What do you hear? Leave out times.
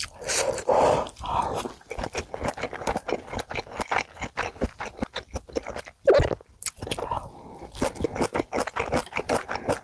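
Close-miked, wet chewing of budae jjigae: ham, sausage and ramen noodles, with many small mouth clicks and a few longer slurps.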